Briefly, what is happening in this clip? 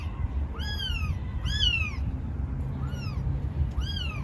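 Cat meowing.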